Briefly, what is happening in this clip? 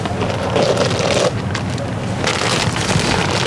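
Irregular rustling and crinkling of gloves and bag fabric being handled at a bicycle's handlebar.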